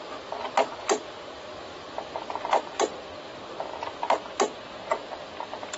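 Three pairs of sharp clicks over near silence, the two clicks of each pair about a third of a second apart, with a few fainter clicks between.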